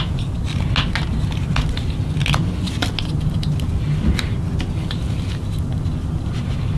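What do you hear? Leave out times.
Whittling knife slicing into a small wooden block: soft scraping cuts, with a few sharp clicks as chips break away.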